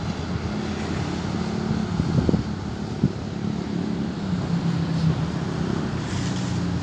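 A steady low engine drone with a wavering hum under it, buffeted by wind on the microphone, with a few low thumps.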